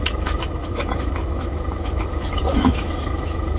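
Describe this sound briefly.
Fingers squishing and mixing rice into fish curry gravy on a plate, with scattered wet, sticky clicks and mouth sounds of eating.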